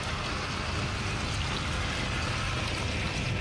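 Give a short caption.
Water poured from above into a hot wok of chicken curry: a steady watery rush and hiss over a low rumble.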